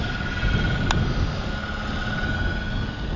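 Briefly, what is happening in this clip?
Large-scale radio-controlled Bell 206 JetRanger model helicopter in flight, its drive and rotor giving a steady high whine.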